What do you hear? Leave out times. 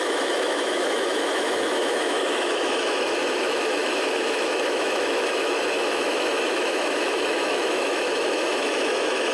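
Steady FM receiver hiss from an amateur radio transceiver tuned to the ISS downlink on 145.800 MHz with no signal coming through: the station is not transmitting and the squelch is open.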